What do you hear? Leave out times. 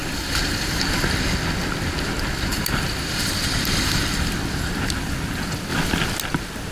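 Wind noise on the microphone over small waves washing onto a sandy shore.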